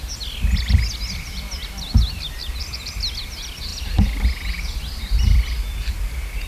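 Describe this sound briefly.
Many small birds chirping in quick overlapping calls.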